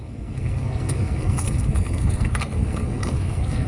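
Low, steady rumble of wind on the microphone, with a few faint scattered clicks.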